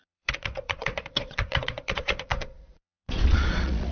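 A rapid, irregular run of sharp clicks lasting about two seconds, cut in between stretches of dead silence, like an edited-in transition effect. Near the end a faint steady room hiss takes over.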